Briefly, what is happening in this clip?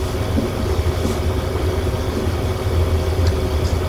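Steady low background hum of room equipment, with a few faint short squeaks of a marker writing on a whiteboard.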